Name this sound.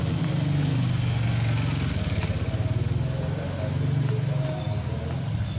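motorcycle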